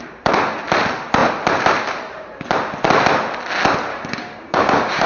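Fireworks display: aerial shells bursting overhead, five or so sharp bangs about a second apart, each trailing off in a fading crackling hiss as the stars burn out.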